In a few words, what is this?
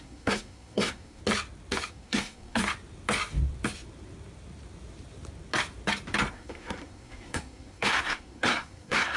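cat scratching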